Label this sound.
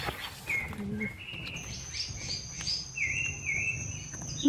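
birds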